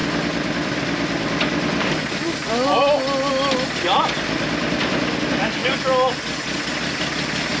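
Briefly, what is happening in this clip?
The 292 straight-six engine of an old GMC P15 step van idling steadily while it warms up after a revival start. It runs a little rough, and the owner suspects the engine is hurt.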